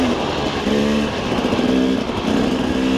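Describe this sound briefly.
KTM 300 two-stroke dirt bike engine on the throttle, revving up and down over and over as the rider works it along rough trail.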